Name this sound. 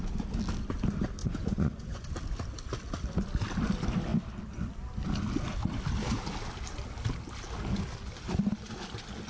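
water splashing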